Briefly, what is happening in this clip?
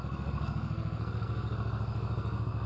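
Honda VT250 Spada's V-twin engine slowing with a few pitch changes.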